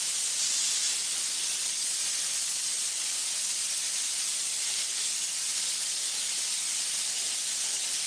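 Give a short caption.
Oxy-acetylene powder flame spray gun running continuously with a steady, high hiss from its flame and gas jet as it sprays molten metal powder onto a workpiece.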